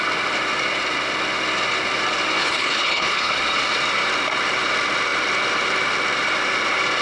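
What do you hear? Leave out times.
Potato harvester's hopper and conveyor running steadily, a machine hum with several steady whining tones. A few sharp knocks of potatoes tumbling against the metal.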